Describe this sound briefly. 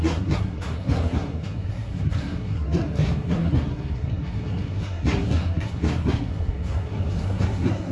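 Train running past at close range: a steady heavy rumble with wheels clicking over rail joints the whole way through.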